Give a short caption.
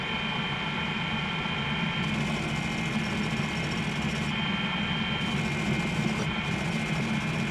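Homemade bench grinder, a washing-machine motor belt-driving a grinding wheel and a buffing wheel, running steadily with nothing against the wheels: a low hum with a steady high whine.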